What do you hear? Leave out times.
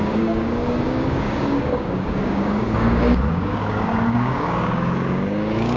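Supercar engines revving and accelerating past in city traffic, the engine note rising and falling in several pulls, over a steady road-noise background.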